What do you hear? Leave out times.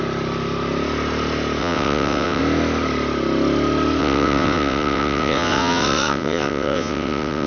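A small ATV engine running and being revved over a muddy track, its pitch rising and falling with the throttle.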